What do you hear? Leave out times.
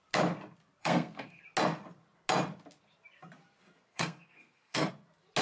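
A hammer forging a steel knife blade on a railroad-track anvil.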